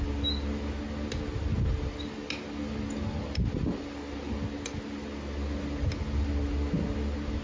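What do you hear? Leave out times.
Steady hum of a fan.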